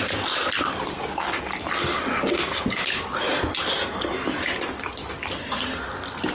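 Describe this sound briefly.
Close-miked chewing and biting as two people eat finger-millet dhido and chicken curry by hand: wet mouth sounds with many irregular sharp clicks.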